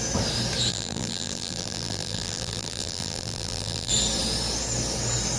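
A 3D-printed wine-glass-shaped fixture singing as it is worked by hand at its top ring: a high, squealing ring that wavers up and down in pitch for several seconds.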